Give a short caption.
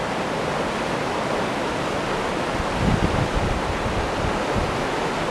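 A river in spate, brown with floodwater, rushing fast and turbulent through a stone-walled channel: a steady, unbroken sound of churning whitewater.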